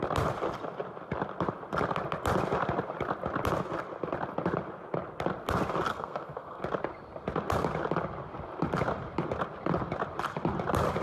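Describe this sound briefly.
Fireworks going off all around without pause.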